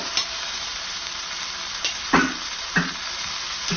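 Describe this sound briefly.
Whole marinated chicken sizzling in a kadhai as it is turned with steel tongs, with scattered clinks of the tongs against the pan.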